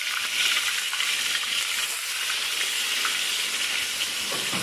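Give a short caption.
Fish sizzling in hot oil in a steel wok, a steady frying hiss.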